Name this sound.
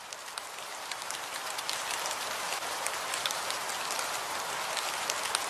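rain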